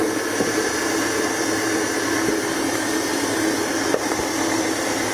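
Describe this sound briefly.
Electric stand mixer running steadily at one speed as it mixes a butter and egg-white cookie batter.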